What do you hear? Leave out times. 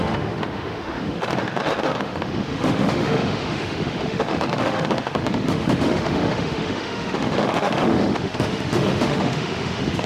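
Aerial firework shells bursting in quick succession, a dense, continuous barrage of bangs that starts suddenly.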